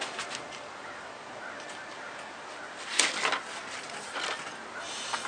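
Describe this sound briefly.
Plastic squeeze bottle of black acrylic paint being squeezed over a canvas: a few light clicks.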